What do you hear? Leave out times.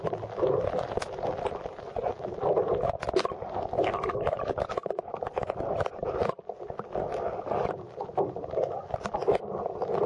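Muffled underwater sound picked up by a camera held below the surface: a steady gurgling rush of water with many scattered clicks and knocks.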